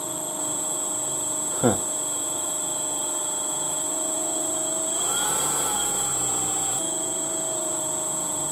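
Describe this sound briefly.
Steady high-pitched electrical whine made of several constant tones.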